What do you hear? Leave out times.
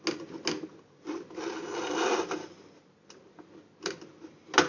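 Plastic parts of a Pie Face game toy being handled: irregular rubbing, clacks and clicks in short bursts.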